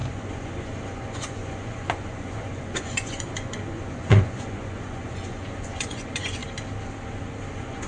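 Metal spoon and ceramic bowl clinking and knocking on a stainless steel counter: scattered light clicks and one louder thud about halfway through, over a steady low hum.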